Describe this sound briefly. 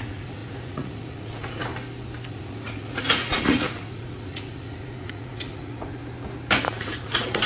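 Metal clinking and clattering in a few short bursts.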